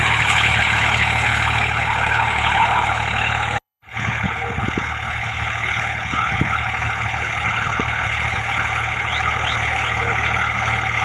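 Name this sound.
tractor engine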